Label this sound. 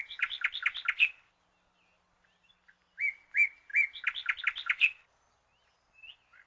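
bird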